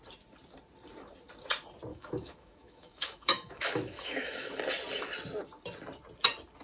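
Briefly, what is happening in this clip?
Thukpa noodles and soup slurped up in several long noisy draws.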